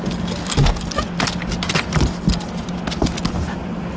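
Irregular knocks and thumps as a landing net holding a freshly caught walleye is swung aboard an aluminium fishing boat, net and fish striking the hull. The loudest knock comes about a second in, with several lighter ones after it.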